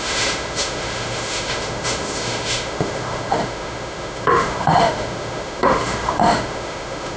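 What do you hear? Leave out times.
Wooden spoon stirring powdered sugar into melted marshmallow in a glass mixing bowl for fondant.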